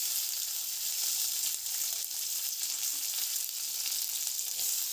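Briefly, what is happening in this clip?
Dried red chillies and chopped onion sizzling steadily in hot oil in a pan.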